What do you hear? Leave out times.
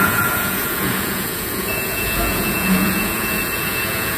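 Steady hum of a large industrial hall, with faint indistinct voices in the background.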